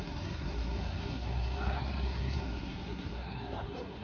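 Diesel tractor engines, a Massey Ferguson 9500 and a New Holland 3032, running hard under load as one tows the other out of deep mud: a loud, deep, steady drone. A few faint shouts come over it.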